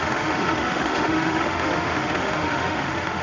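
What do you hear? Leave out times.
Mitsubishi Canter's 4M42T four-cylinder turbodiesel idling steadily with the cab tilted open, its loudness dipping and swelling a few times.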